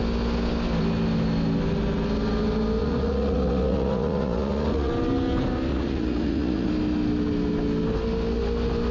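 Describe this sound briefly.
Aprilia Tuono V4 1100 Factory's V4 engine accelerating hard and backing off through a run of bends.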